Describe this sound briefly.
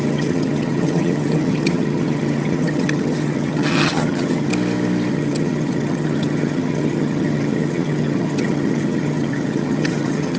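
Aquarium pump's steady hum of several even tones.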